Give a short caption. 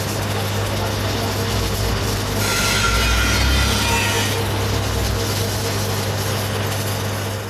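Stick (arc) welding on a broken gear tooth.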